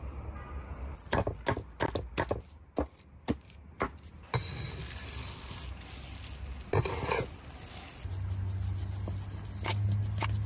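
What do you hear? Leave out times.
Knife chopping and handling raw meat on a wooden cutting board: soft rubbing and scraping.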